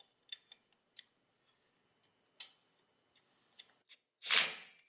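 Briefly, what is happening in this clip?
Ratchet wrench clicking in short back-and-forth strokes as bolts are tightened.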